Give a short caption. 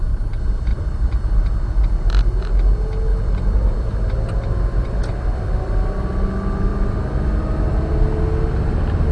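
Car driving, heard from inside the cabin: a steady low engine and road rumble, with the engine's pitch climbing slowly and dropping back several times as the car accelerates through the gears.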